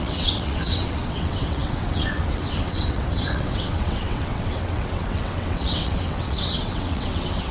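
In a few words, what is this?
canary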